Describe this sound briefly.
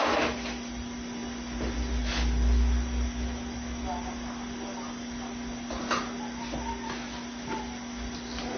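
Steel clutch plates and friction discs clinking and rattling against each other and the metal drum as a 6-speed automatic transmission's clutch pack is handled and lifted out.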